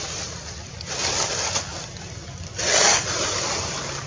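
Wind rushing through tree leaves, swelling twice and loudest about two and a half seconds in.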